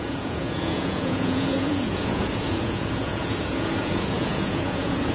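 Steady din of factory machinery: an even, continuous noise with faint low humming tones underneath.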